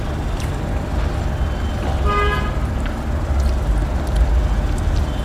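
Steady low rumble of road traffic with a single short car-horn toot about two and a half seconds in.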